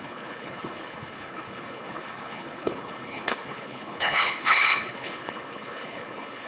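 Scissors cutting through folded paper: two crisp cuts, each about half a second long, a little past the middle, after a couple of small clicks, over a steady hiss.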